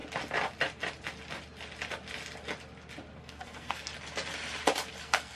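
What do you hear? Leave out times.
Plastic parcel packaging being handled and unwrapped by hand, crinkling and rustling with many irregular sharp crackles.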